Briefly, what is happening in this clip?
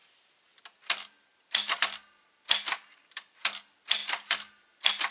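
Typewriter keys being struck one at a time at a slow, uneven pace, each stroke a sharp clack of the type hitting the paper.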